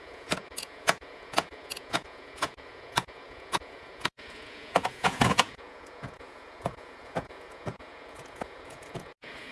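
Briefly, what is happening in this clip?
Items being restocked into a fridge: an irregular run of sharp taps, clicks and clatters as clear plastic organizer bins, plastic water bottles, cans and juice boxes are set down and slid into place, over a low steady hiss.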